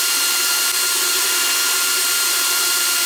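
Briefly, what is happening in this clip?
Shop vac running steadily in blowing mode, its motor whining at a constant pitch as it blows air through a taped-on hose into the dryer drum to push out lint.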